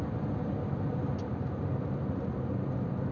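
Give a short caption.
A car driving at steady speed, heard from inside the cabin: a steady rumble of tyres on the road with the engine humming under it.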